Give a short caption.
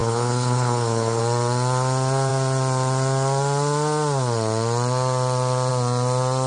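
Supmix two-stroke chainsaw with a 48 mm big-bore cylinder kit (about 61.5 cc) running at full throttle through a thick log, cutting off a round. Its pitch dips briefly now and then as the chain loads up in the cut.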